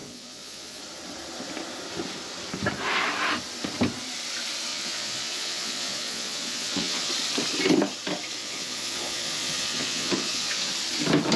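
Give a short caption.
Water running from a kitchen faucet into a sink.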